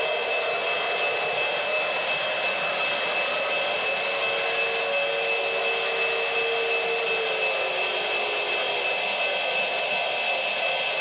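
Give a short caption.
O-gauge three-rail model trains running on the track: a steady whir of motors and wheels on rail.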